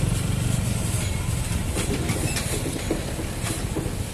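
Engines running at low speed: the low drone of a tipper truck close ahead mixed with a motorcycle's engine, with scattered rattling clicks over the rough road.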